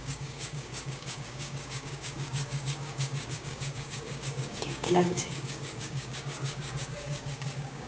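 Fingertips rubbing and scratching through coconut-oiled hair on the scalp in a head massage: a faint rustle in a quick, even rhythm of several strokes a second.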